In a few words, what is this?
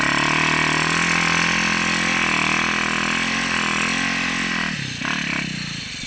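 dirt bike engine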